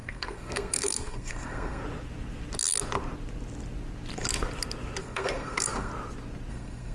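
Hand socket ratchet clicking in a few short strokes, tightening the fork's triple-clamp pinch bolts by feel. The loudest stroke comes about two and a half seconds in.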